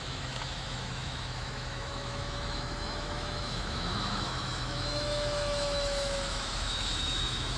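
64 mm electric ducted fan of a radio-controlled model F-16 jet whining as the model flies by, a thin tone that swells about five seconds in and then eases off.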